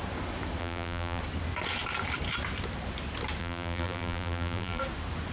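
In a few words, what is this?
insect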